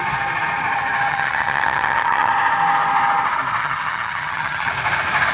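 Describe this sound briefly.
HO scale model steam locomotive and passenger cars running past on the layout track: a steady whirring rattle of wheels and mechanism.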